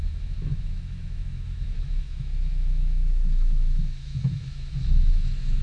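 Low, steady drone of a Volvo saloon's engine and tyre rumble while driving. It dips briefly about four and a half seconds in, then comes back.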